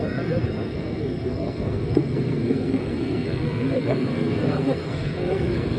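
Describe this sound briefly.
Align T-Rex 450 electric RC helicopter in flight, heard as a thin, steady high whine of its motor and rotors, with people talking in the background.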